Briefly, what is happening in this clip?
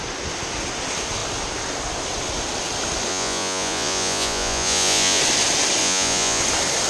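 Rushing water churning through a concrete irrigation-canal gate, a steady loud wash.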